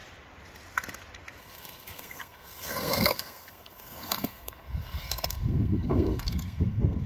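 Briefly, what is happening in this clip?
Slalom skis scraping and carving on hard snow as a racer passes close by.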